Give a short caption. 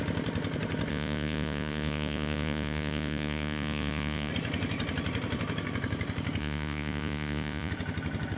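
Single-cylinder Kubota diesel engine of a two-wheel walking tractor, running steadily as the tractor drags a leveling board through flooded paddy mud.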